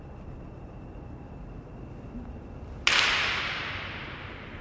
In a square room of Ujazdow Castle, Warszawa, with walls, floor & Ceiling made of smooth stone, & (important detail) the top of the walls a little rounded to join the ceiling, here are a few basic exercices of « barehand acoustics ». With fingers snapping, hands clapings & steps taping one can reveal the reverberation & the floating echoe from the center point of the room. With the voice speaking & then singing, one can find its resonnance frequency (around 320Hz here), & almost measure its size by the ear...
Warsaw, Poland, 6 August 2000, ~16:00